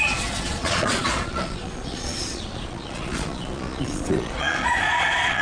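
A rooster crowing once near the end, a call of about a second. A brief knock about a second in.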